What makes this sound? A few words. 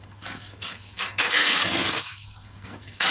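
snow shovel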